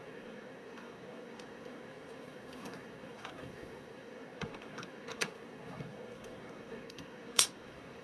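A flat-head screwdriver prying at the glued seam of a Compaq Concerto battery pack's plastic case: scattered small clicks and ticks, then one loud sharp crack near the end as the plastic gives. A faint steady hum runs underneath.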